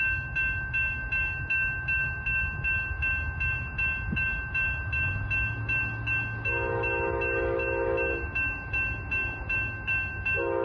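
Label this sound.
train horn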